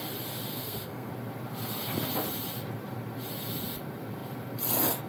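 Ramen noodles being slurped up: about four hissing slurps, each about half a second to a second long, over a steady low hum.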